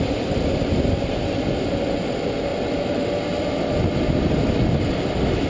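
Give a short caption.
Indoor rental go-kart running at speed on the track, its motor note dipping and rising gently with the throttle through the corners over a steady rush of noise.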